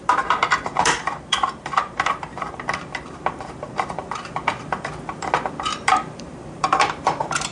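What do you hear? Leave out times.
Rapid, irregular clicking and ticking of a screwdriver tightening the CPU heatsink screws in a desktop PC case, over a faint steady low hum.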